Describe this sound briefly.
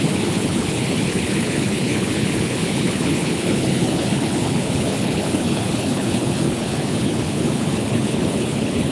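Fast mountain river rushing over a rocky bed and through small rapids, a loud, steady, unbroken sound of whitewater.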